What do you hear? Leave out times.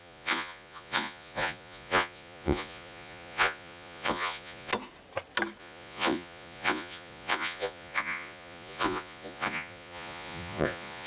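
A machete chopping into a green bamboo pole resting on a log.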